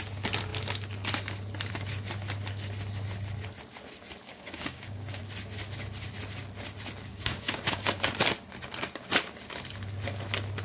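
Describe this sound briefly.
Gongura chicken curry crackling and spattering in a hot kadai, irregular sharp clicks and pops throughout.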